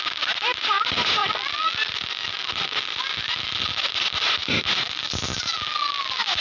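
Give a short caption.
Fireworks going off: a continuous crackle of sparks and many sharp pops from rockets and firecrackers, with voices calling out over them now and then.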